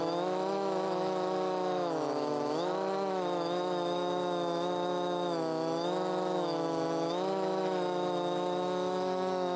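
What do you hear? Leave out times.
DJI F450 quadcopter's brushless motors and 10-inch propellers buzzing in flight, heard from the camcorder strapped to the frame.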